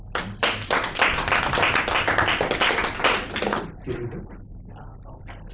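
Small audience applauding: dense hand clapping that starts under half a second in and dies away about three and a half seconds in, followed by faint shuffling.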